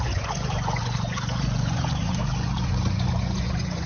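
Steady trickle of running water, with a low steady rumble underneath.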